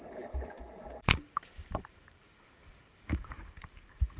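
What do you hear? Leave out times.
Pool water heard through a submerged camera.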